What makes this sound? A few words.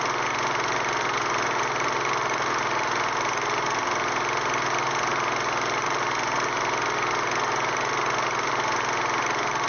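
noise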